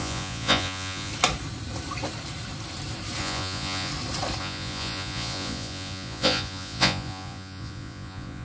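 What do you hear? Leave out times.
A puri deep-frying in hot oil.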